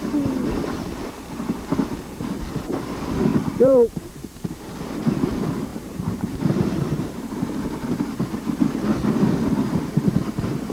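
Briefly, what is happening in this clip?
Dog sled runners sliding over packed snow, a steady, uneven scraping noise, with wind on the microphone.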